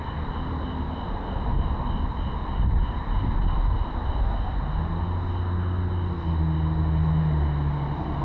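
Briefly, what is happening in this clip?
Crickets chirping in a steady, high, evenly pulsed trill.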